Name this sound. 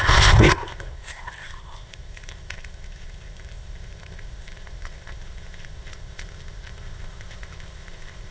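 underwater ambience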